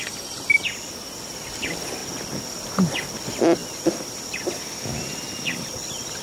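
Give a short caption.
Insects buzzing steadily at a high pitch, with a scattered handful of short knocks and thumps.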